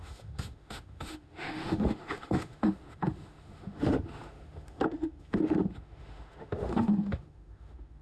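Farrier work on a Shire horse's hoof at a hoof stand: irregular rasping and scraping strokes mixed with several sharp knocks, the loudest about three and a half and five and a half seconds in.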